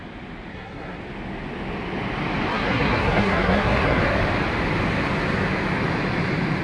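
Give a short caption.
CHS6 electric locomotive drawing a passenger train into the station.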